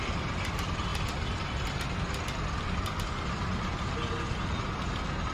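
Model railway train running on the layout: a steady mechanical running noise with scattered light clicks.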